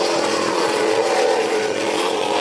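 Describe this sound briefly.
Lobster boat's inboard engine running steadily at high revs over a rushing hiss of wind and water.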